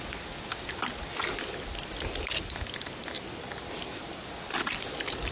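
Bare hands digging through wet mud and crumbling clods, giving a few sharp wet clicks and squelches, the loudest about two and a half seconds in, over quiet outdoor background.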